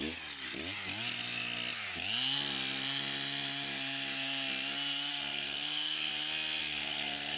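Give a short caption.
Two-stroke chainsaw cutting at high revs through an old, dry log packed with termite soil and sand, grit that quickly blunts the chain. Its revs dip briefly and recover a handful of times as the cut goes on.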